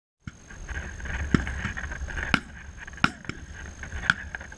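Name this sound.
shotgun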